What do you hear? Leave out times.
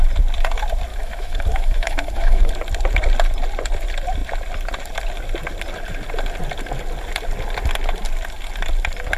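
Underwater sound through a GoPro camera's waterproof housing: a steady low rumble with scattered clicks and crackles and a faint steady hum.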